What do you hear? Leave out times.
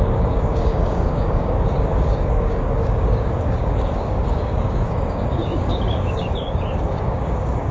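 Jet airliner engines rumbling steadily.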